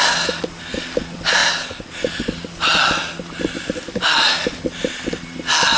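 A jogger's heavy breathing, a loud breath about every second and a half, over the steady thud of his running footfalls.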